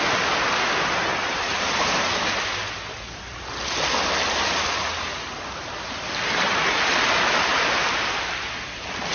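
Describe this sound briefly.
Surf washing up on a sandy beach.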